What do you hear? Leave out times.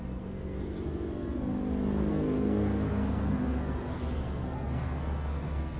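Street traffic: a steady low rumble of motor vehicles.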